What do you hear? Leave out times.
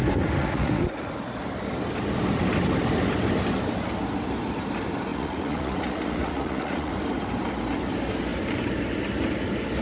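Montgomery Ward window air conditioner built by Frigidaire, running on cool with its fan and compressor going after being switched from fan only: a steady hum with a low drone.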